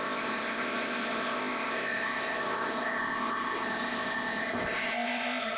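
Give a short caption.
Vertical hydraulic coir-fibre baler's electric motor and hydraulic pump starting up.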